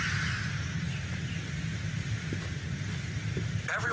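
A steam hiss that fades away over the first two seconds, with a low steady hum underneath.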